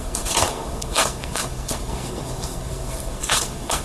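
A deck of tarot cards being shuffled by hand: about six short, sharp card slaps and flicks at uneven intervals.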